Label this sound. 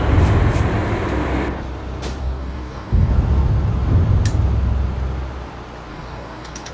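ratchet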